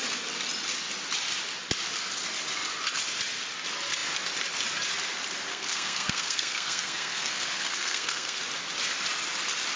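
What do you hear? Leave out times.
Many people walking over a floor covered in sheets of paper: a continuous dense crackling and rustling of paper underfoot.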